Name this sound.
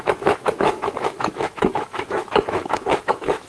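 chewing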